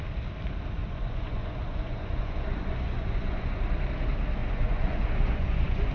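Diesel engine of a Mitsubishi tanker truck rumbling as it crawls slowly past over a muddy road, getting louder from about three and a half seconds in as it draws level.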